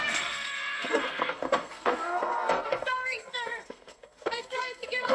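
A man's wordless yells and cries: a long held cry near the start, then excited cries that waver up and down in pitch, broken by short pauses.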